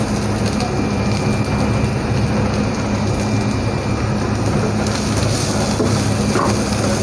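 Mashed boiled potato sizzling in mustard oil in a hot non-stick pan while a spatula stirs and presses it, with a steady low hum underneath.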